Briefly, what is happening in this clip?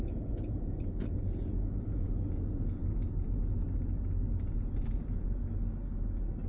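Road and engine noise inside a moving car: a steady low rumble.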